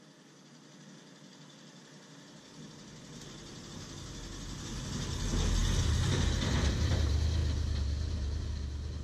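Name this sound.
excavator engine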